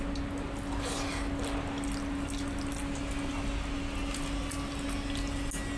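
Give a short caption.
Close-up eating sounds: fingers mixing rice and chicken curry on a steel plate, with small wet clicks and smacks of chewing, over a steady low hum.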